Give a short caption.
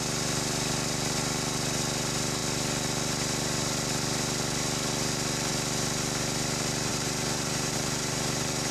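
Small gasoline-engine water pump running steadily at the pond's edge, with the gush of water from its outlet over the engine's hum.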